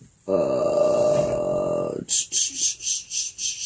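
A woman's voice humming on one steady pitch for under two seconds, then quick, even rattling at about five strokes a second.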